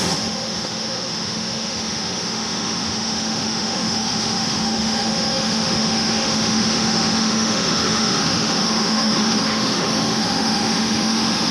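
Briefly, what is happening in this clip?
An 80x100 horizontal directional drilling rig running.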